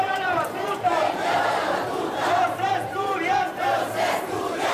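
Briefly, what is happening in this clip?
Large crowd of protest marchers shouting and chanting together: many voices at once, loud and continuous.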